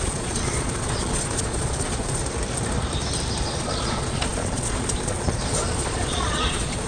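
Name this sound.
fire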